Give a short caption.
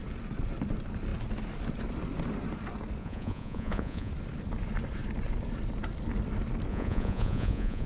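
Wind buffeting an action camera's microphone as a mountain bike rides a muddy, rooty trail, with scattered clicks and knocks from the bike rattling over the ground.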